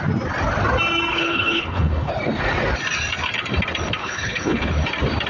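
Busy road traffic with engines running close by. A vehicle horn sounds once for just under a second, about half a second in.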